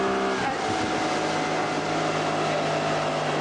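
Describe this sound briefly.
Mercury outboard motor on a ski boat running steadily at towing speed, with water and wind noise.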